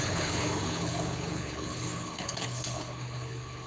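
A steady low hum that slowly fades, with a few small sharp clicks of phone parts being handled about two and a half seconds in.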